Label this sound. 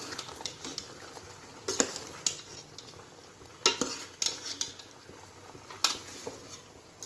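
ladle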